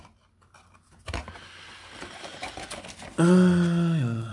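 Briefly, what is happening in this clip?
Styrofoam and plastic packaging being handled: light rustling and clicks.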